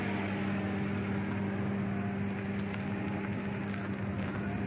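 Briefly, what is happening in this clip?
Honda Prelude's four-cylinder engine running steadily just after starting.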